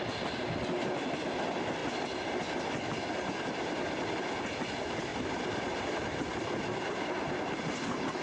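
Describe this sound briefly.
Steady running noise of a passenger train heard through an open coach window: wheels rolling on the rails with wind rush, while a long freight train passes on the next track.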